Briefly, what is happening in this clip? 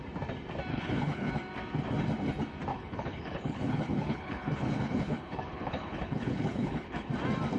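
Passenger coaches of a diesel-hauled train rolling past.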